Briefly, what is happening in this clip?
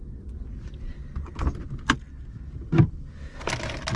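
Objects being handled: scattered clicks and knocks.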